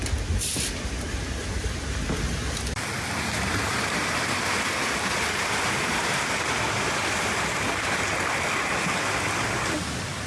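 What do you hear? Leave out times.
Sea washing against a rocky shore: a steady hiss of surf.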